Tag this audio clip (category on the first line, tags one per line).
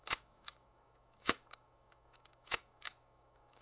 Sound effects > Objects / House appliances
camera
lens
fuji-instax-mini-9
Blue-brand
Blue-Snowball
off
shutter
foley